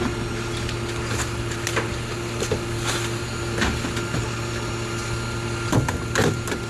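Rear-loader garbage truck engine running steadily while trash cans are emptied into the hopper by hand. The cans knock sharply against the hopper several times, loudest twice near the end.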